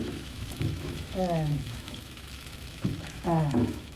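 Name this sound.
frying food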